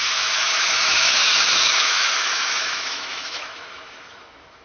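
Chicken broth poured into a hot pan of rice sautéed in oil, hissing and sizzling as it hits the hot surface. The sizzle starts at once, is loudest for the first two seconds, then fades away over the next two as the pan cools.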